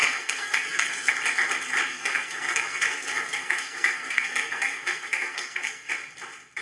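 Audience applauding after a poem: dense clapping that dies away near the end, with one last clap.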